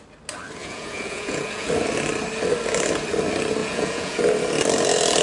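Philips electric hand mixer switched on about half a second in, running at a low-medium setting (speed 2 of 5) with its beaters spinning through thick creamed butter-and-sugar batter as an egg is beaten in: a steady motor hum with a whine.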